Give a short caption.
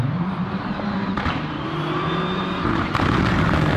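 Rally cars' engines revving hard, pitch rising and falling through gearshifts and lifts, with tyre noise, in several separate passes cut together.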